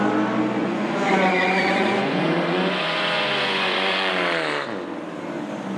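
Drag-racing car engines under hard acceleration down the strip: the engine note climbs in pitch, then falls away and fades about four and a half seconds in, with a brief high squeal about one and a half seconds in. Near the end a steady engine note grows louder again.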